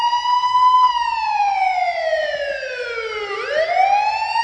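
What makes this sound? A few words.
siren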